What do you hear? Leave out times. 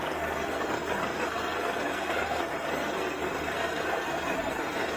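Borewell drilling rig running steadily, a loud continuous machine noise with a constant hum and no change in level.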